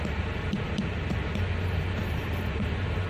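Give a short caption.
Apple Pencil tip tapping on an iPad's glass screen.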